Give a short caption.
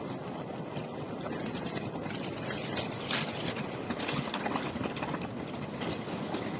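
Wooden roller coaster train running along its track: a steady rumble with scattered clatter from the wheels on the rails.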